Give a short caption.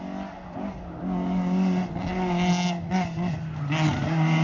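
Peugeot 205 GTI rally car's four-cylinder engine running hard up a twisty climb.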